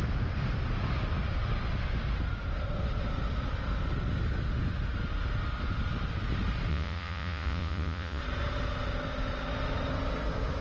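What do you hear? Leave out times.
BMW F800GS motorcycle's parallel-twin engine through its stock exhaust, running under way on the road.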